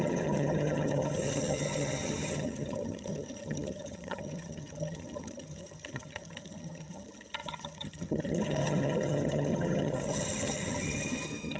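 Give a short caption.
Scuba diver's breathing heard underwater through the camera housing.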